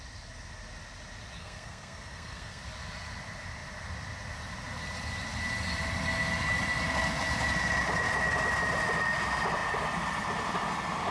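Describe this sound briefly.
JR Freight EH500 electric locomotive hauling a long container freight train past.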